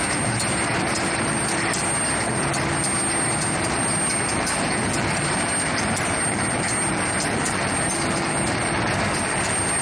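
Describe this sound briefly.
Steady machinery noise from an induction forging line feeding steel bars through its heating coils, with a thin, steady high-pitched whine over it.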